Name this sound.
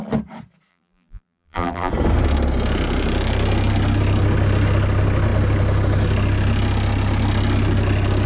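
skid steer engine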